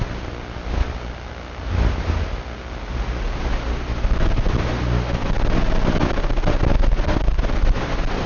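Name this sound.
radio static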